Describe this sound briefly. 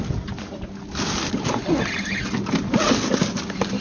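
Knocks, clicks and rustling from handling fishing tackle and a spinning rod and reel in an aluminium boat, over wind and choppy water slapping the hull.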